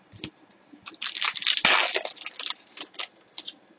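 Trading-card pack wrapper crinkling and crackling as it is torn open and handled, in a dense rustle about a second in with one sharp crack near the middle, with a few light clicks of cards around it.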